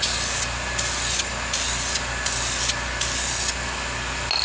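Aerosol spray paint can spraying a light first coat in five short bursts of hiss, about one every 0.7 s. A single sharp click comes near the end.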